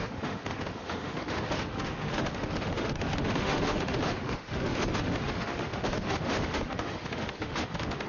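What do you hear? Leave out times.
Loud, gusting wind buffeting the microphone held out of the open doorway of a fast-moving electric suburban train, over the train's running noise.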